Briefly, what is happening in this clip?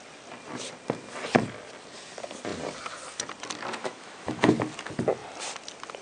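Handling noise from a pair of basketball sneakers being turned over in the hands.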